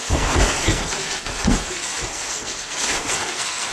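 Scuffling and rustling close to the microphone, with several dull thumps in the first two seconds, as a child in a poncho tumbles about.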